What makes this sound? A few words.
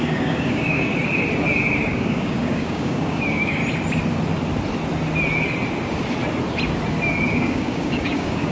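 bird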